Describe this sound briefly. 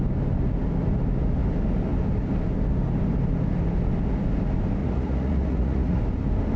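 Steady road and engine noise inside a moving car's cabin, driving on a snow-covered highway, with a low hum under it.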